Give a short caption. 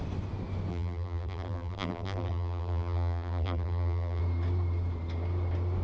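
Porsche 912's air-cooled flat-four engine running as the car drives along, mixed with steady road and tyre noise, its engine note slowly rising and falling.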